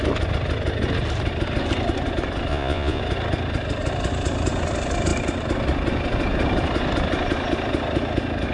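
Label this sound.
dirt bike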